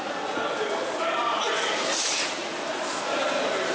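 People's voices calling out in a large hall, with a short, sharp rush of noise about two seconds in.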